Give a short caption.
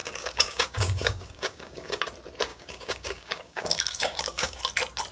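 A wooden spoon scrapes and clicks against a plate, with chewing between the strokes.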